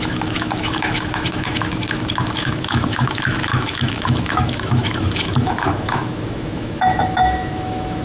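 Hand whisk working a wet batter in a mixing bowl, clicking and scraping against the sides several times a second, then two sharp taps with a brief ringing tone near the end.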